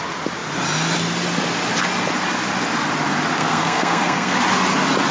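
Road traffic: a steady rushing noise with a low engine hum that comes in about a second in, as a motor vehicle runs close by.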